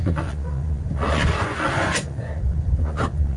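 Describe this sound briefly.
Hand spreader scraping fairing compound across the fiberglass floor of a boat hull in repeated strokes, with short clicks and taps of the blade on the surface.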